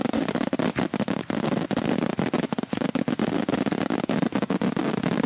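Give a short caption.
Daytime aerial fireworks bursting in a dense barrage.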